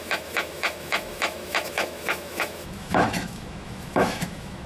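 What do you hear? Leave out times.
Chef's knife slicing a rolled egg crepe into thin strips on a wooden cutting board, the blade knocking the board with each cut. Five slower cuts come first.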